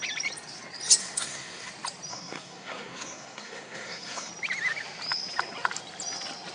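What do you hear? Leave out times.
Dry leaf litter rustling and crackling as macaques shift and move about on it, under scattered short high chirps and squeaks.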